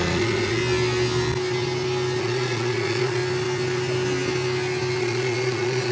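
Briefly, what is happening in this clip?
Electric hair trimmer running with a steady buzz while it is held to the upper lip, cutting mustache hair.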